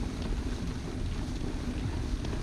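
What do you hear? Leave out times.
Mountain bike rolling fast along a dirt trail: a steady rush of wind on the microphone with tyre rumble, and a few sharp clicks and rattles from the bike over bumps.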